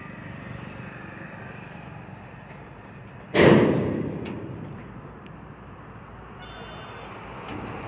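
Honda City sedan being moved out of an enclosed car-carrier truck over its steel deck: a steady hum, with one loud bang about three seconds in that rings out over about a second.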